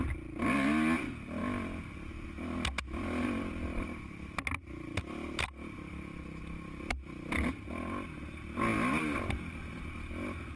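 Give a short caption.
Dirt bike engine riding along, revving up and falling back again and again, with many sharp clatters and knocks on top. Brush and branches slap past the bike and the camera.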